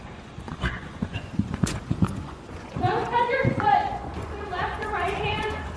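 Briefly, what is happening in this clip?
A horse cantering on arena sand.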